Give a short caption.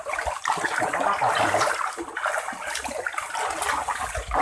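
Feet wading through a shallow, muddy stream, the water sloshing and splashing in uneven surges with each step.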